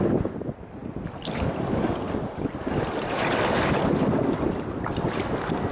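Wind buffeting the microphone over water slapping around a small boat, with a couple of sharp splashes, one about a second in and one near the middle.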